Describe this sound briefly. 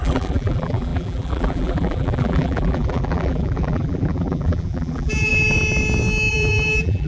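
Motorcycle riding in city traffic, its engine and the rush of the ride running throughout.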